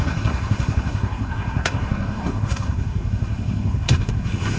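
Car engine idling with a low, quickly pulsing rumble, heard from inside the vehicle, while it is warmed up on a winter night. A few sharp clicks sound over it, about one and a half seconds in and twice near the end.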